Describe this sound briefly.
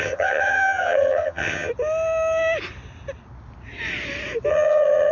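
A child screaming, four long high screams with sharp gasping breaths between them, as if in fright.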